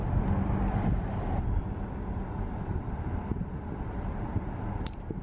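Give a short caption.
Steady road noise of a car driving along, heard from inside the cabin: engine and tyre hum with wind.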